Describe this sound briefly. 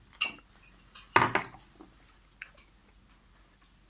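A person chewing food close to the microphone: quiet mouth sounds with a few short, sharp clicks and smacks.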